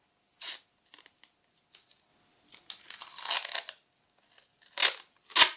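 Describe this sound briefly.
Masking tape being picked at and torn from its roll.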